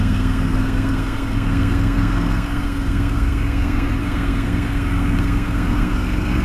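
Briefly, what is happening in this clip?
Motorcycle engine running steadily at low street speed, heard from the rider's seat with wind and road noise over it.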